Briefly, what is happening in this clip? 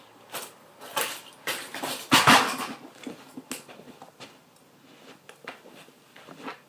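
High-heeled shoes stepping among scattered plastic toy cars on a hard floor, knocking the toys about: a series of irregular knocks and clatters.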